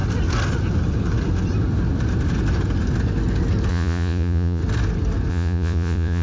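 Airbus A320 airliner on its landing rollout, decelerating on the runway after touchdown, heard from inside the cabin: a loud, steady low rumble of the engines and the wheels on the runway.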